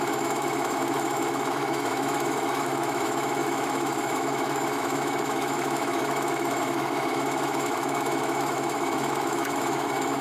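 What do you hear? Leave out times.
Cine film projector running: a steady, unbroken mechanical noise with a faint high whine.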